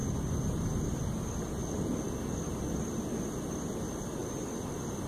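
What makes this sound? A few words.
thunderstorm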